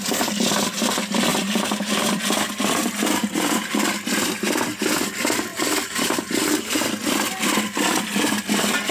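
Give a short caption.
Traditional rope-pulled wooden churning stick twisting back and forth in an aluminium pot of cream and curd.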